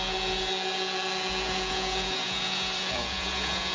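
A loud, steady mechanical whirring hum with a constant pitched drone, heard inside a car, under a deep rumble that cuts in and out every second or so.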